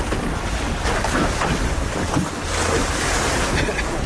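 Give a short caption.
Strong wind buffeting the microphone over choppy sea, with waves splashing and slapping against a small boat's hull.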